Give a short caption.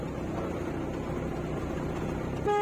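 Off-road 4x4 engine running, heard from inside the cab.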